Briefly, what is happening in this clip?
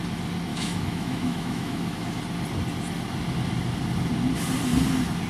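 Recycling lorry's diesel engine running steadily.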